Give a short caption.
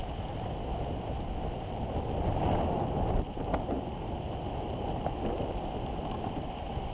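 Steady noise of a rainstorm, rain and wind, buffeting the microphone.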